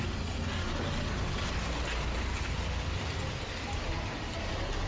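City road traffic on a wet street: a steady low rumble of passing vehicle engines under an even tyre hiss.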